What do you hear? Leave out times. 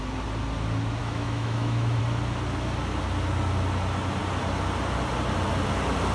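Kanto Railway KiHa 2000 diesel railcar pulling away from the platform.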